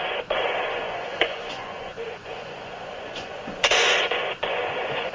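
Two loud firework blasts about four seconds apart, picked up by a doorbell camera's microphone: each a sudden bang that trails off over a second or two, with a tinny, thin sound from the small microphone.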